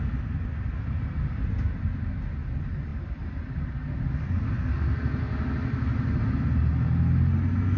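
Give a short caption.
Mercedes-Benz O500U city bus under way, heard from inside the passenger cabin: its OM936LA inline-six diesel and Voith DIWA.6 automatic transmission make a steady low rumble.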